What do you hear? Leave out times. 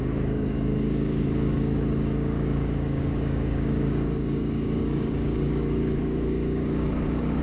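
Yamaha Tenere 700's parallel-twin engine under way.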